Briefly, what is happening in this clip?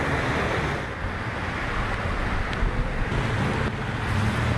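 Road traffic: vehicle engines running with tyre and road noise, the mix changing abruptly several times as the shots change.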